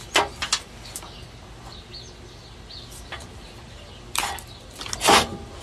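A few short clicks and knocks from hand tools and wire being handled while wiring an inline fuse holder, with one much louder sharp clack about five seconds in.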